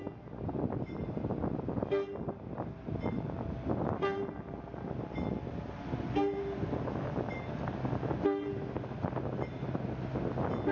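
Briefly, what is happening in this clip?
Diesel rail locomotive running.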